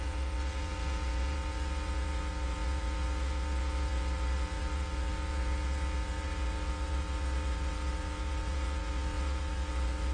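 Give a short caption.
Steady electrical mains hum: a low buzz with many even overtones, unchanging throughout, over faint hiss.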